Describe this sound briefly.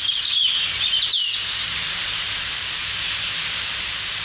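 Many birds chirping and trilling over a steady hiss, from a recorded nature-sound birdsong track.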